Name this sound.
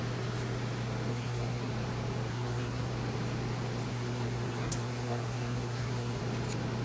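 plastic bag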